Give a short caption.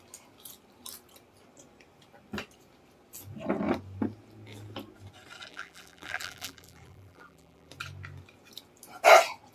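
Close-up chewing and crunching of crispy fried chicken skin and chicken feet adobo, with irregular short clicks and crackly bites.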